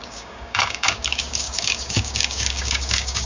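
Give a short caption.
Small screwdriver driving the bottom-cover screws back into a laptop, with faint, irregular clicks and scrapes of the bit on the screws and of gloved hands handling the cover.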